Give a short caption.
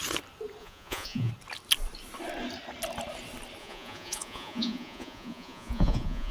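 Close-up mouth sounds of a man eating rice and curry by hand: irregular chewing with sharp clicks and crunches.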